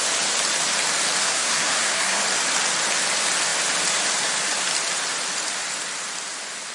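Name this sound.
hiss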